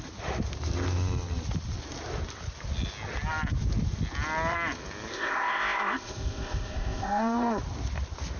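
Several cattle mooing in turn, about five calls, each bending in pitch, with the two loudest back to back around the middle.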